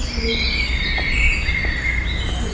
Brussels, Parc Rue Marconi.
By JM Charcot.